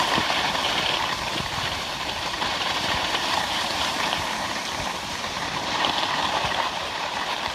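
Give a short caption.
Skis sliding over groomed snow.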